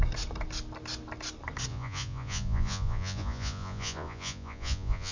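Hand-pump trigger spray bottle spritzing soapy water in quick repeated squeezes, about four or five a second.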